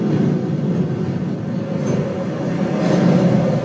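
Steady low rumble with a hum, from the soundtrack of tokamak plasma footage played through the room's speakers.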